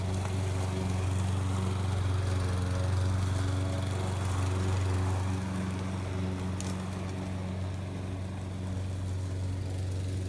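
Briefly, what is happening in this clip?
Walk-behind gasoline lawn mower running steadily while cutting grass.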